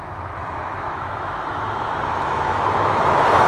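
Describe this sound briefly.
Diesel-hauled passenger train passing.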